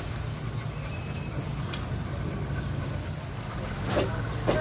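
2-8-2 Mikado steam locomotive and its train on the move: a steady low rumble, with two short, sharp noises about four seconds in.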